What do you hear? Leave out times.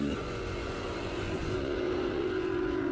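Yamaha YZ two-stroke dirt bike engine running under the rider, its revs rising and falling over and over as the throttle is worked along a trail.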